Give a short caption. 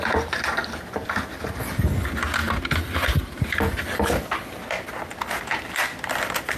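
Handling noise: scattered plastic clicks and rattles as a phone-holder clip is fitted onto a drone's remote controller, with rustling of the cardboard box.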